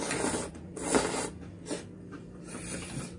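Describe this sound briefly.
Two people slurping cold noodles in broth from steel bowls: a quiet start.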